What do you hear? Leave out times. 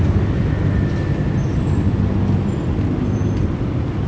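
Steady city road traffic noise, a constant low rumble with no single event standing out.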